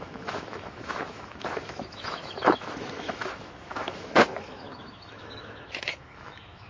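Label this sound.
footsteps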